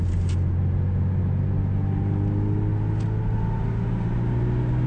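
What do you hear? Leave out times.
Nissan 370Z's 3.7-litre V6 heard from inside the cabin through long tube headers, resonance test pipes and an aftermarket S-Line midpipe and muffler.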